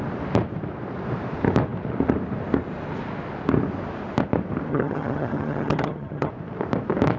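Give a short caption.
Aerial fireworks display: shells bursting one after another in dozens of sharp bangs over a steady rumble.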